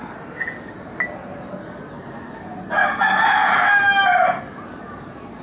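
A single loud, drawn-out animal call, starting about two and a half seconds in and lasting about a second and a half.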